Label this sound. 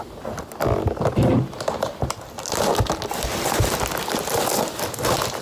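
plastic wrap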